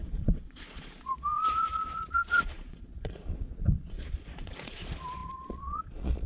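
A man whistling two notes through pursed lips: a longer held whistle that creeps slightly upward, then a shorter one that rises at its end. Between them, leaves crunch and rustle underfoot as he walks.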